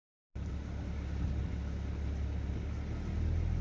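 Steady low rumble of a motorized outrigger boat's (bangka's) engine running underway, starting about half a second in and growing slightly louder near the end, with water and wind noise above it.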